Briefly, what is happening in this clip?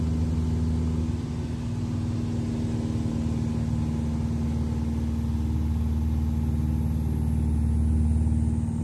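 Van's RV-6A's piston engine and propeller running steadily, heard inside the cockpit.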